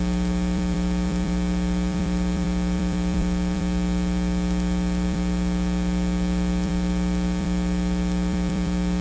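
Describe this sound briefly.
Steady electrical mains hum with a faint hiss behind it, unchanging throughout, in the audio of a VHS tape playback.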